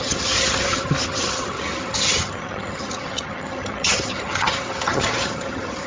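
Pages of a hardcover art book being handled and turned: soft rustles of a hand sliding over the paper, with a few light clicks and crinkles as a page turns about three and a half to four and a half seconds in.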